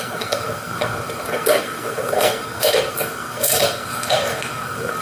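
Key turned in and drawn out of a Millenco Magnum 7x4 security cylinder lock: a series of faint, irregular clicks.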